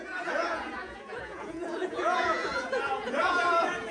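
Chatter: several people's voices talking over one another, with no single clear speaker.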